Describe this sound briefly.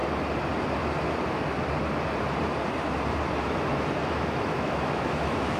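Sea surf washing on the shore: a steady, even hiss of water with no single breaking wave standing out.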